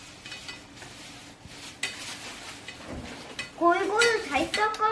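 Chopsticks stirring hot water and eggplant peels in a small stainless steel pot, with light taps against the pot over a faint hiss. A child's voice comes in near the end.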